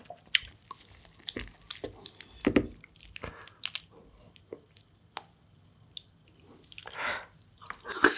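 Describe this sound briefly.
Close-miked crunching and chewing of crispy fried chicken skin.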